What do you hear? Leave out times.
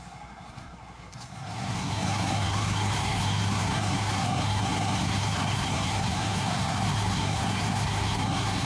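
Small petrol generator running steadily under load, powering a borehole's submersible pump while water flows out.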